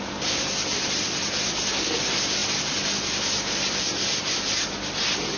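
A rag rubbing linseed oil into a hickory tool handle in quick back-and-forth strokes, a faint, steady hiss that starts about half a second in.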